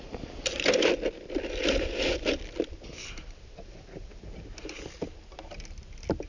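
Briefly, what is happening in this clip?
Irregular clicks, knocks and scrapes of ice-fishing gear being handled.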